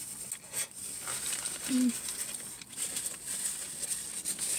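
Eating sounds from a bite of a wrapped flatbread sandwich: wet chewing with sharp mouth clicks and soft crinkling of the paper wrapper. A brief low hum from the eater about two seconds in.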